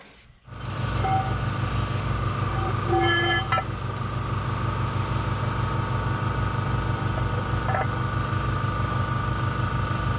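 An engine running steadily at idle, beginning about half a second in, with a short higher tone about two and a half to three and a half seconds in.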